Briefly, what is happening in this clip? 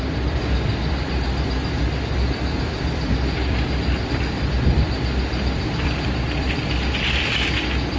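A steady mechanical drone with a low hum, and over it a few light metallic clinks and knocks of steel suspension parts and tools being handled.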